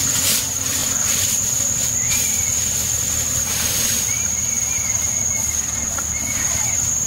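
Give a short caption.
Insects trilling in one steady, high, unbroken tone.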